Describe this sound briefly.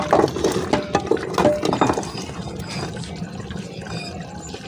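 Food cooking over a wood-fired mud stove, with a faint steady hiss.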